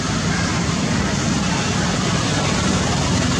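A motor vehicle's engine running close by, getting louder toward the end, over steady outdoor road noise.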